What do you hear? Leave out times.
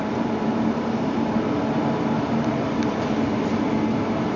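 Passenger train coaches rolling through station pointwork, wheels clacking over the joints and crossings.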